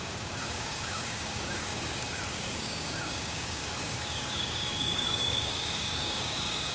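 A faint series of turkey yelps, short arched notes about twice a second, over steady outdoor hiss, fading out about four and a half seconds in. A thin, high, steady whine joins in the second half.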